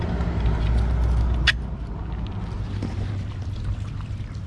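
A plug being handled at a weatherproof outdoor outlet box, making one sharp click about two seconds in. A steady low hum stops with the click and a lower, even noise carries on.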